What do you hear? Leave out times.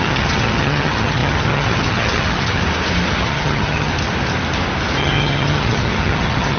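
Steady hiss of wet snow mixed with rain falling onto a wet street and nearby surfaces, with a low rumble underneath.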